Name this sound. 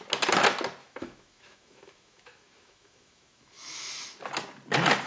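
paper bag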